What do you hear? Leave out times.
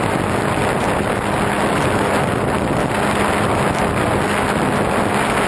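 Steady wind rush over a bare onboard GoPro on a flying FPV model airplane, with the plane's motor and propeller running underneath.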